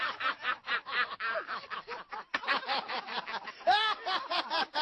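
Men laughing hard together in quick, repeated bursts, with a louder peak of laughter about three and a half seconds in.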